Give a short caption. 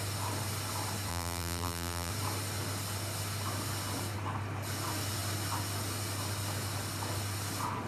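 Beko WM5122S washing machine filling with water for its first rinse: water hisses in through the inlet.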